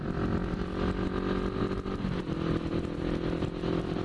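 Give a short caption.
Motorcycle engine running at road speed.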